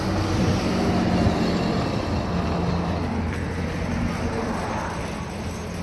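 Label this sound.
cart wheels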